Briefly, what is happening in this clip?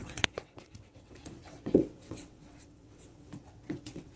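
A Chihuahua puppy and a Lab/pit-mix puppy play-wrestling: irregular scuffles and clicking of claws.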